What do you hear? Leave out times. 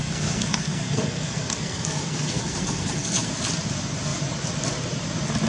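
Steady low background hum and hiss.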